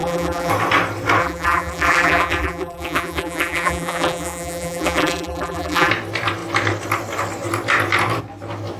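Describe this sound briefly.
Belt-driven meat grinder running with a steady hum.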